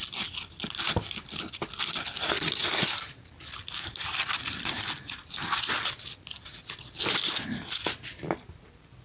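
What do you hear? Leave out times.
Foil wrapper of a Hershey's Kiss crinkling and tearing as it is peeled off by hand, in irregular rustling bursts.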